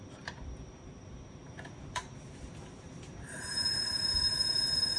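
The spindle motor of an IBM XT's 10 MB full-height hard drive, cover off and kickstarted by hand. A few light clicks come first. About three and a half seconds in, the motor catches and runs with a steady high-pitched whine as it draws current. The drive will hardly spin up under its own power after 25 years of sitting.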